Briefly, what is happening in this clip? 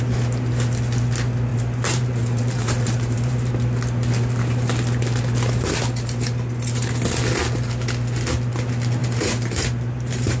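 Packages being handled and opened by hand: scattered rustling and crinkling of packaging with sharp clicks and taps, over a steady low hum.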